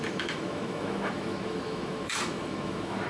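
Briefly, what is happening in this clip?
Small plastic clicks as a 3D-printed enclosure and its snap-on cover are handled.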